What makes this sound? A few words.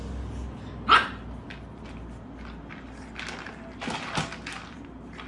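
puppy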